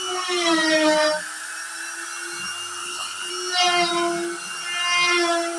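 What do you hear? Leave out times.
Trim-router spindle of a DIY CNC router whining steadily as its bit carves an MDF panel.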